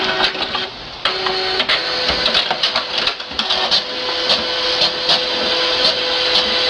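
Desktop fax machine running a page through: a steady mechanical whirr with regular clicks, about two to three a second.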